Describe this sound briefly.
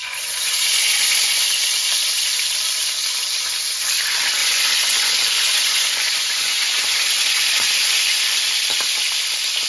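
Bangus (milkfish) slices frying in very hot oil in a pan. The sizzle starts suddenly as the fish goes in and runs on as a dense hiss, with scattered pops of spattering oil.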